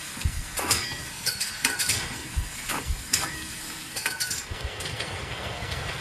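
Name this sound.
ram pump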